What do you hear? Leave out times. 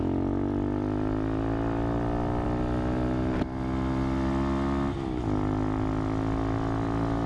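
Honda Grom's 125cc single-cylinder engine accelerating through the gears, its pitch climbing.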